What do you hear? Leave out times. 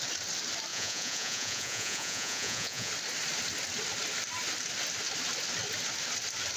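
Heavy rain pouring down steadily, a loud, even hiss of a thunderstorm downpour.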